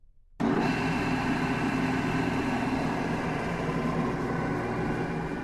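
Large drill press running, a steady machine hum and whine made of several even tones. It starts abruptly at full level just over half a second in.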